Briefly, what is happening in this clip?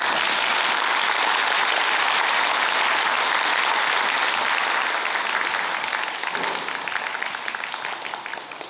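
Audience applauding.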